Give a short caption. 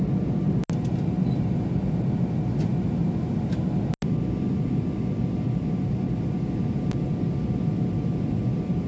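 Steady rumble of an airliner cabin in flight: engine and airflow noise. It cuts out for an instant a few times.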